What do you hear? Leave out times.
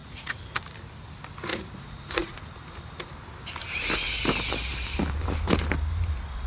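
Footsteps crunching on gravel with scattered sharp clicks as a tape measure is run along a log.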